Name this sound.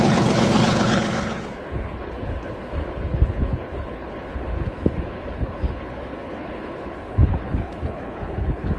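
freight train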